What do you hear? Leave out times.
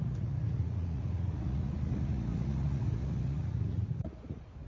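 Small motor-scooter engine idling steadily.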